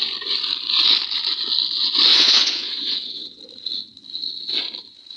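Plastic packaging being handled and crumpled: irregular rustling and crinkling, loudest about two and a half seconds in, with a short sharp crackle about four and a half seconds in, over a steady high whine.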